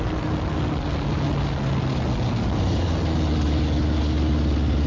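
Honda CBR600 motorcycle engine in a buggy, heard from on board while driving. About two seconds in, the engine note drops as the buggy slows, then it runs on low and steady.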